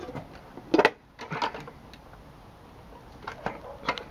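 Plastic clicks and knocks from a clear weatherproof outlet cover being opened and a charging cable's plug being pushed into a 240 V NEMA 14-50 outlet. The sharpest click comes about a second in, with a few lighter clicks near the end.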